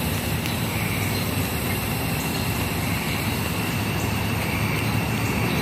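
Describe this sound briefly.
Evening insect chorus of crickets: a steady high-pitched trilling.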